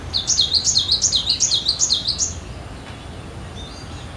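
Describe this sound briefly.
Caged cinereous tit (gelatik batu) singing.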